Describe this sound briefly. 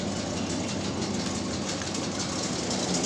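Electric-motor-driven paddy thresher running, its threshing drum spun by belt from the motor: a loud, steady hum with a fast, even rattle.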